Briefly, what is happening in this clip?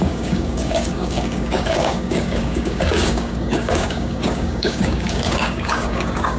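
A dog chewing and tearing at a whole raw chicken on a tile floor: many short, sharp cracks and clicks of biting.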